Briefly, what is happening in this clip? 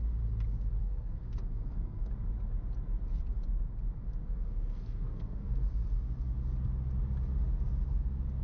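Car engine and road rumble heard from inside the cabin while driving.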